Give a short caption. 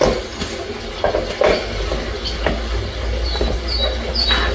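Rustling, as of packaging being handled.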